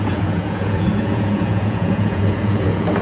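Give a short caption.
Black chickpea curry boiling hard in a steel pan: a steady, even bubbling hiss over a low hum.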